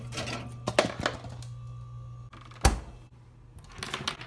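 Hotel minibar fridge being handled: clicks and clinks of the door and the cans and bottles inside, over a steady low hum. About three seconds in comes a single hard thud, like the door being shut, and the hum stops with it.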